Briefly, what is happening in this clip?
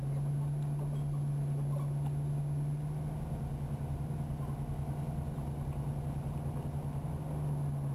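Car engine hum and road noise heard from inside the cabin while driving slowly.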